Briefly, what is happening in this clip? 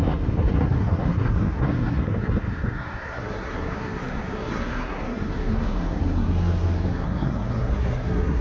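Wind rushing over the microphone from a moving minibus, with its engine and road noise underneath.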